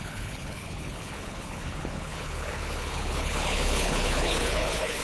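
Wind rumbling on the microphone while cycling along a road, with a motor scooter passing and pulling ahead; the sound grows loudest about four seconds in as the scooter goes by.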